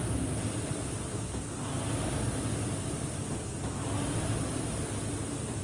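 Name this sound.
rowing machine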